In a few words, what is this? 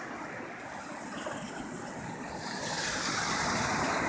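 ocean waves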